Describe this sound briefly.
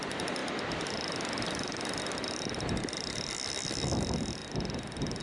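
Spinning reel ticking steadily as a hooked trout is played on ultralight tackle: fine, rapid clicks from the reel's gearing or drag.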